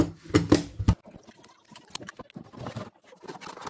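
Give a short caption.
Handling and tool noise from an opened Pentax 67II camera body.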